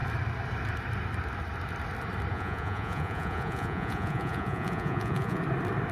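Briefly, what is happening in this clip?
Airbus A319 jet engines at take-off thrust during the take-off roll and lift-off. A high whine slides slightly lower and fades as the airliner goes by, and a deeper rumble takes over as it climbs away.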